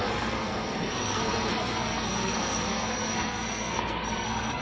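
City street traffic noise: a steady rumble of idling and passing cars and other road vehicles, with a faint high steady whine.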